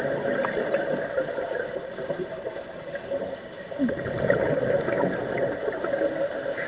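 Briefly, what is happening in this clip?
Scuba diver breathing through a regulator underwater.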